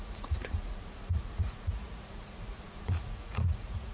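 Irregular computer keyboard and mouse clicks, picked up mostly as dull low thumps, about eight of them, the last two near the end sharper and louder. A steady low electrical hum runs underneath.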